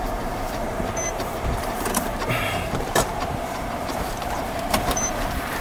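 Ford police sedan rolling to a stop, its engine running, with a sharp click about three seconds in and the driver's door opening near the end.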